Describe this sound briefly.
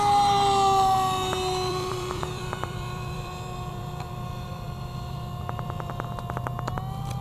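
RC Icon A5 model seaplane's electric motor and propeller whining steadily in flight, the pitch wavering slowly with throttle.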